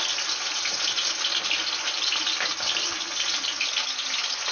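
Pieces of bata fish frying in hot oil in a kadhai: a steady sizzling hiss with small crackles and pops.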